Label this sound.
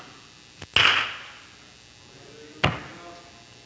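tap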